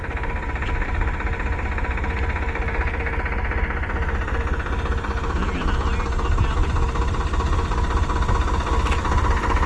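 Engine running steadily at idle, with a low rumble and a faint steady hum; tractors are the engines in view.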